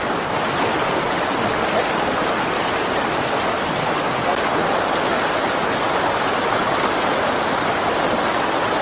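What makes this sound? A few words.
river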